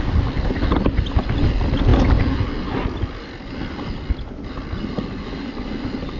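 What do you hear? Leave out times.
Mountain bike ridden downhill over a dirt forest trail.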